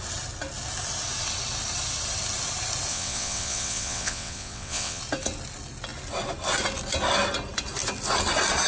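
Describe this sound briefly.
Ham and bread frying in a stainless steel skillet: a utensil scraping and knocking against the pan in irregular strokes.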